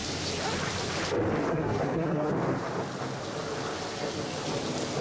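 Steady heavy rain, with a low rumble of thunder from a nearby lightning strike coming in about a second in and rolling for a couple of seconds.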